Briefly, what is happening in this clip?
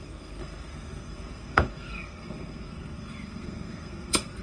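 Birds chirping over a steady low background rumble, with two sharp knocks.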